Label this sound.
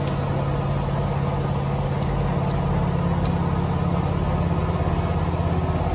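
engine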